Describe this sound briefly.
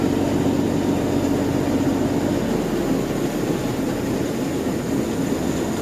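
Rice combine harvester's engine running steadily under load.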